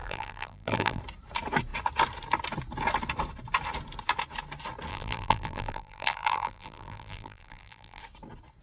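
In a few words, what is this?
handling noise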